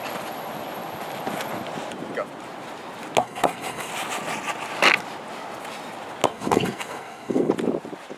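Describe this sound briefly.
Soccer ball being kicked and saved.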